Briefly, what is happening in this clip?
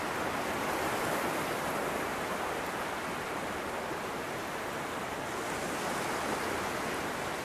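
Low surf breaking offshore and washing up a flat sandy beach.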